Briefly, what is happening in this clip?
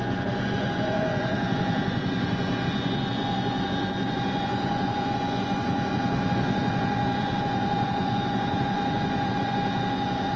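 CH-47 Chinook helicopter in flight heard from inside the cabin with the rear open: the twin turbine engines, rotors and transmissions make a constant loud din with a steady high whine over it.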